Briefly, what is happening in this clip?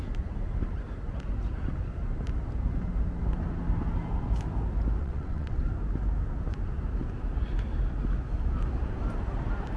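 Outdoor street ambience: a steady low rumble of road traffic, with no single sound standing out.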